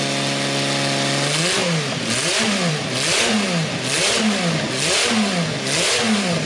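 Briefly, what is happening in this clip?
1939 Auto Union Type D's supercharged V12 engine running steadily on the stand.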